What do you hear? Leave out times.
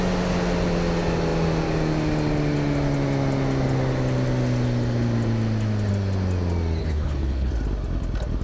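Motorcycle engine winding down as the throttle is rolled off and the bike slows.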